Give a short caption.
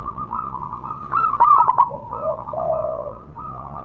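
Zebra dove (perkutut) cooing.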